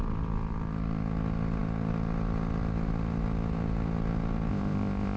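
Honda Grom's small single-cylinder four-stroke engine running at steady, unchanging revs.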